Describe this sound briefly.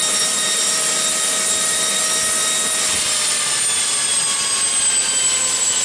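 AiResearch Garrett GTP70-9 gas-turbine APU running with a high turbine whine made of several tones.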